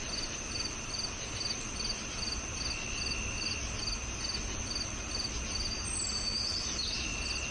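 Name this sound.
cricket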